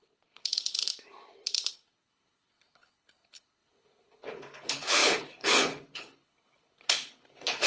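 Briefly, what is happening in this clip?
Ridgid cordless drill driving screws through a solar panel's mounting bracket into the panel frame. It runs in short bursts.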